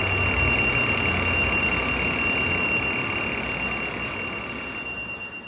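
Phone alarm ringing with one steady high tone, fading away over the last couple of seconds.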